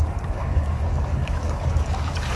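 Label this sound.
waves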